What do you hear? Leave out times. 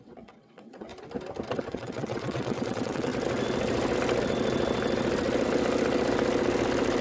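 Embroidery machine stitching out a design.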